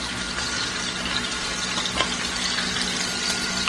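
Pot of bean broth simmering on a gas stove: a steady bubbling hiss, with a faint steady hum underneath.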